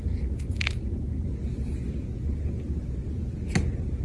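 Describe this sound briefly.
Close-up contact noise of a cat's fur and face pressing against a phone's microphone.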